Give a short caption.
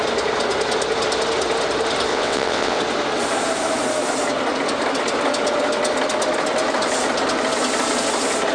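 MaK V65 diesel locomotive running steadily at idle.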